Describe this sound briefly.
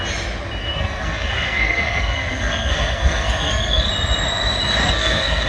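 JR Freight HD300 hybrid shunting locomotive hauling a train of tank wagons as it approaches, its running noise growing louder.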